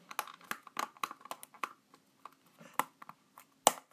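Small plastic slime tub being handled and its lid pressed on: a quick run of plastic clicks and crackles in the first two seconds, scattered clicks after, then one sharper click near the end.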